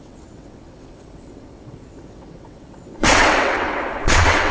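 A Korsar-3 firecracker exploding in two sharp bangs about a second apart, each followed by a short trailing echo, the second the louder; one of the loudest of the firecrackers tested.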